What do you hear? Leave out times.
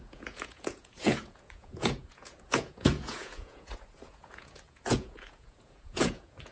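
Hands stretching, pressing and folding a large batch of butter slime, a glossy slime worked with Daiso clay. It gives irregular short crackles and soft pops as it is pulled and pressed.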